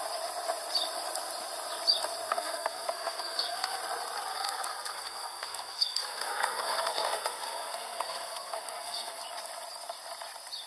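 Steady mechanical rattling and whirring with faint high ticks scattered through it; the sound changes about five and a half seconds in.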